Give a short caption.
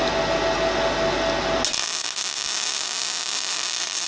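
Electric arc welding on steel.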